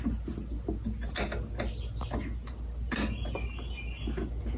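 Light clicks and taps of a push fastener and a metal bracket being handled and lined up on an ATV frame, with one sharper click about three seconds in.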